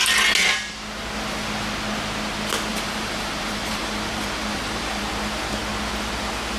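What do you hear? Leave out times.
Scattered sharp metallic clinks and clicks of hand tools and parts being handled.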